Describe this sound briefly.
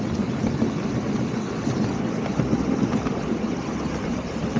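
Steady rumble of a miniature railway passenger car's wheels running along the track, with a few sharp clicks along the way.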